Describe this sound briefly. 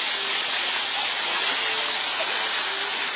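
Stage spark fountains hissing steadily.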